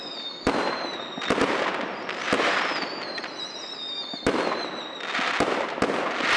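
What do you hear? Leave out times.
Aerial fireworks going off in quick succession.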